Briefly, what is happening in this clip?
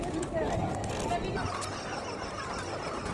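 Indistinct voices of people talking nearby over steady outdoor background noise.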